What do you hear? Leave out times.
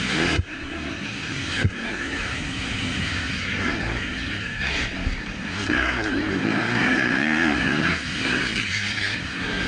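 Honda CRF250R four-stroke single-cylinder motocross engine, heard from a camera mounted on the bike, revving up and falling back over and over as the rider accelerates, shifts and backs off through corners and jumps. A few sharp knocks are heard along the way.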